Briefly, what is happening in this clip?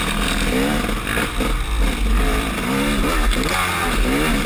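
KTM 300 XC-W two-stroke dirt bike engine revving up and falling back over and over as the throttle is worked on a woods trail, with a few sharp knocks.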